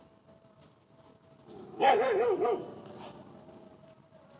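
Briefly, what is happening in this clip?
Dogs barking in two bouts.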